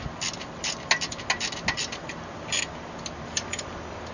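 A string of short, sharp metallic clicks at an uneven pace, thinning out in the second half, as a 9/16 wrench tightens the load binder on the chain that holds the wheel-loader platform to the car.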